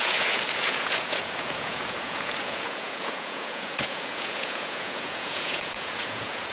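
Tent being set up: a rustle, then sharp clicks and knocks, the loudest about four seconds in and several more near the end, over a steady rushing background of river or wind.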